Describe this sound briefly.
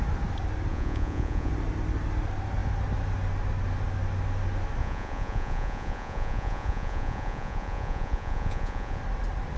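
A 2004 Chevrolet SSR's V8 running at speed, heard from inside the cabin over steady tyre and wind noise.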